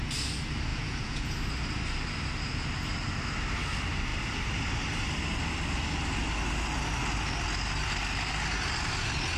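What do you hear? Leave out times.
Diesel engine of a three-axle double-decker bus pulling away from its stand and driving off, a steady low rumble.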